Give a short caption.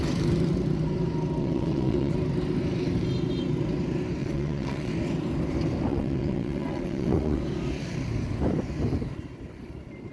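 Steady low rumble of engines and street traffic.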